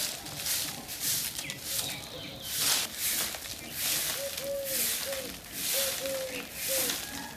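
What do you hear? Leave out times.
Short straw hand broom sweeping a bare dirt yard.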